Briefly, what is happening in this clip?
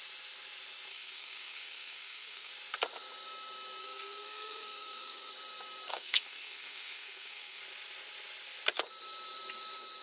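Heat gun blowing with a steady hiss, used to soften delaminating wood veneer so it can be peeled off. A faint whine comes and goes several times, and a few sharp clicks sound.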